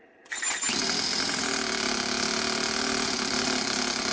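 Toyan FS-S100 single-cylinder four-stroke nitro model engine starting about half a second in, then running steadily.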